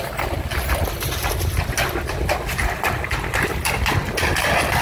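Tennessee Walking Horse's hooves clopping and splashing through a shallow, stony creek as he walks, irregular hoof strikes growing louder toward the end.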